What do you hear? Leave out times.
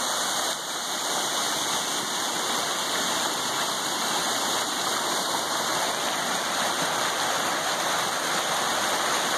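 Steady rush of creek water tumbling over rocks, along with a small waterfall pouring into a pool below it.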